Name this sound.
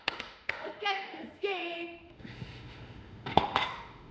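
dice popper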